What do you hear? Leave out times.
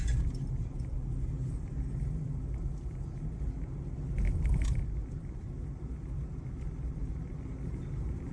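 A car driving along a paved road: a steady low rumble of engine and tyres. Now and then a brief hissing noise rises over it.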